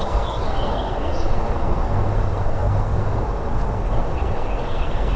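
Open-field ambience: a steady background hiss with small birds chirping faintly, and a low hum joining about halfway through.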